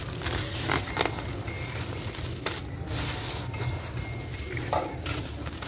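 Hands crumbling small lumps of dry cement and letting the grains and powder sift down onto a pile, giving scattered soft crunches and pattering, over a steady low rumble.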